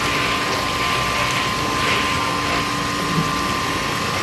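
Yellowtail head offcuts and kuruma prawns frying in a large aluminium pan: a steady sizzle under a constant drone with a faint steady hum.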